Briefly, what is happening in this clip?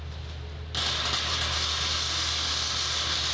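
90-amp flux-core arc welder laying self-shielded welds on light-gauge steel studs.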